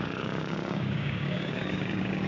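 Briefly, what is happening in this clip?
Engine noise from nearby motor traffic.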